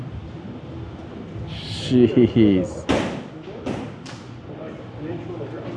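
A short voice sound about one and a half seconds in, followed by three loud, sharp knocks or slams within about a second, ringing in a large hall.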